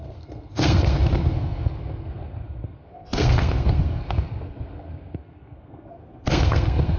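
Fireworks going off: three loud bangs about three seconds apart, each followed by a rolling echo that fades away over a couple of seconds.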